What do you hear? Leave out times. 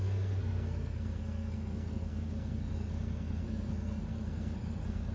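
A vehicle engine running at a steady idle.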